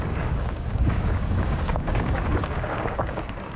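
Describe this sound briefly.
Wind buffeting the microphone over the rattle and knocks of a mountain bike riding down a rough trail.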